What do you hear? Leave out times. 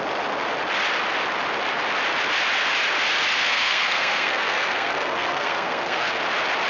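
Air rushing past the onboard camera of an RC Duo Discus sailplane in flight.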